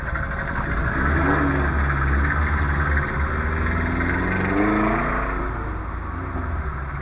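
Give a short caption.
Volvo 144S four-cylinder engine accelerating, heard from inside the cabin.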